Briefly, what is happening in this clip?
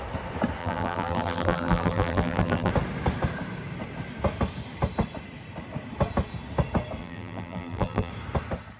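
Steam-hauled Chichibu Railway train going past close by.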